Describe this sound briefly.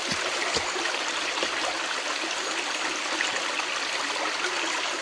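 Shallow woodland stream running over rocks and stones, a steady rushing trickle.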